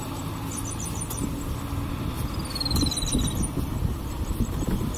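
Small birds chirping in short quick runs three times, with one falling whistle, over a low steady rumble; a single sharp knock near the end.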